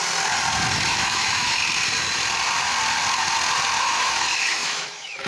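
Electric drill spinning a wet diamond core bit through a granite countertop: a steady grinding whine of stone being cut that cuts off near the end as the drill stops.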